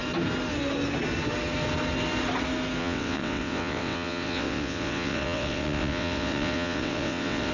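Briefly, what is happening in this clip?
JCB backhoe loader running steadily with a steady whine as its backhoe arm digs and turns over wet clay mud for brick-making, with occasional knocks from the arm and bucket.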